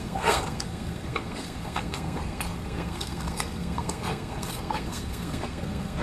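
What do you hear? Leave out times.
Close-up eating sounds of a person eating fried milkfish and rice with the hands: chewing, wet mouth clicks and fingers picking at the food. These come as scattered sharp clicks over a low steady hum.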